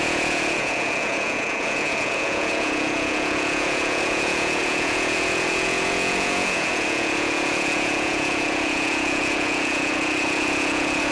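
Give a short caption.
Quad bike (ATV) engine running under way on a gravel track, its note easing off and picking up again several times as the throttle is worked, with a steady high whine throughout.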